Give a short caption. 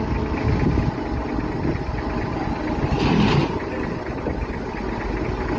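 TCM forklift engine idling steadily.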